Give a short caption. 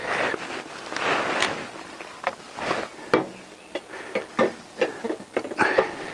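Scattered knocks and clinks of steel exhaust downpipes being pushed and handled against the engine sump, between short rustling noises, as the four-into-one exhaust's middle section is tried for fit.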